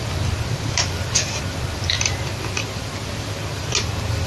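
A few faint, sharp clicks of thin metal lace-frame cutting dies being handled and pulled apart, about a second or so apart, the last one near the end.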